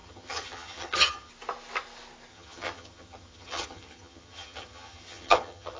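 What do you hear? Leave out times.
Handling noises: vinyl tubing, a small pump and a plastic tote being knocked, rubbed and clicked.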